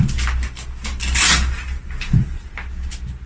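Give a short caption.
Motorcycle boots being handled and pulled on: a few dull knocks and several rustling, scraping sounds of leather and gear.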